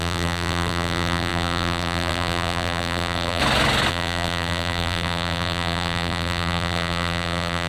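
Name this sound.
bus engine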